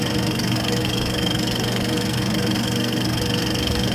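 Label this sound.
film projector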